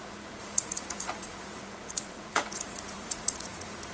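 Scattered small clicks and taps of a plastic action figure being handled and its joints moved, a few sharp ticks spread over a few seconds, over a steady low hum.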